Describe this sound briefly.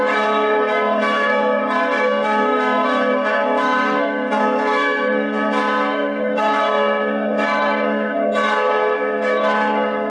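Sampled church bells in a bell-ringing simulator, several bells swinging together in a full peal.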